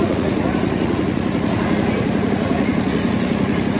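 A steady low engine hum that runs on without change.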